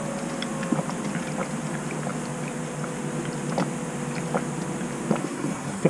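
Water being drunk through a drinking straw from a jug: faint, irregular little clicks of sucking and swallowing over a faint steady hum.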